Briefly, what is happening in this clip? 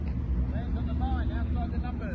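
Wind rumbling on the microphone throughout.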